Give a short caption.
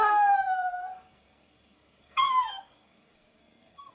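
Maltese puppy howling.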